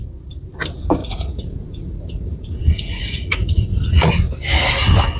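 Low, steady rumble inside a moving car, with a few scattered clicks and a sharper knock about four seconds in, followed by a short hiss.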